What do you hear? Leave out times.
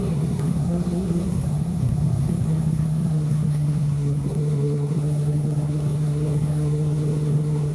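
Vehicle engine running while under way.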